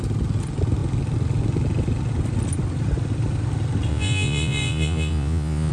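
Motorcycle engine running steadily underway, a low even rumble, with a horn honking for about a second near the end.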